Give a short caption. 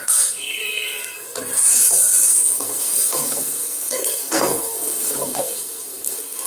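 Potatoes and eggs frying in an aluminium pot.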